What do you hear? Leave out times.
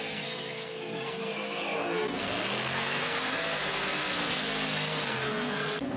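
Drag-race engines, a nitrous small-block Ford Fox-body Mustang and a twin-turbo 1951 Ford pickup, launching and accelerating hard down the strip. Their engine notes climb and drop back at each gear change, and the sound cuts abruptly several times between runs and camera angles.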